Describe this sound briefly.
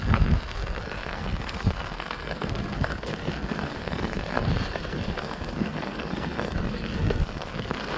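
Rain pattering on an open umbrella held close over the microphone, an even, dense hiss with a low rumble underneath.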